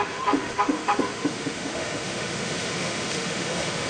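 A vehicle horn honking in a quick series of short toots for about the first second and a half, over a steady low hum of engines and traffic.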